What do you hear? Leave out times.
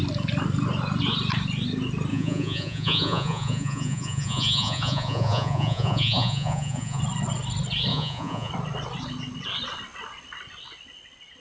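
Dusk outdoor ambience: birds chirping in short, repeated calls over steady insect trilling and a low steady hum.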